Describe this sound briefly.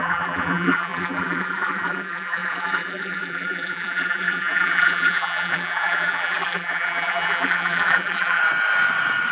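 Avro Vulcan B.2's Bristol Siddeley Olympus turbojet engines running steadily on the ground during an engine run: a steady whine of several held tones over a rumbling roar.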